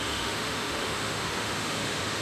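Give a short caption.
Engine idling steadily, an even unbroken running sound.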